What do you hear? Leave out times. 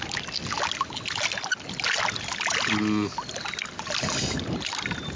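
Metal spoon clicking and scraping against oyster shells, over water lapping at the shore.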